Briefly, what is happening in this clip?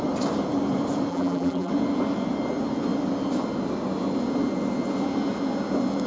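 Thameslink Class 700 electric train standing at a platform, its onboard equipment giving a steady low hum.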